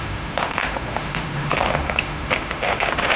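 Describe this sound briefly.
Sticks of white chalk clicking and clattering against one another as a hand stirs and rummages through a bowlful of them.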